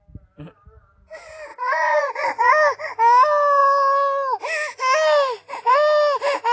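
A toddler crying hard. After a quiet pause of about a second and a half, she breaks into loud wailing: a run of short, broken sobs, one longer held cry, then more choppy sobs with catches of breath between them.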